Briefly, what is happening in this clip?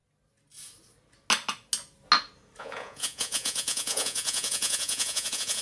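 A few sharp knocks as a glass grinder jar is tapped and emptied into a metal flour sifter.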